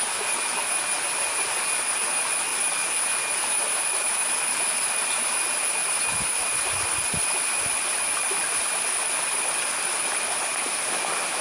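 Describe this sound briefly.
Steady forest ambience.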